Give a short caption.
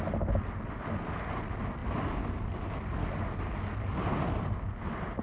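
Wind buffeting the microphone while windfoiling.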